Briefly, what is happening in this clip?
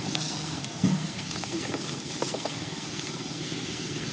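Young long-tailed macaques clambering in tree branches.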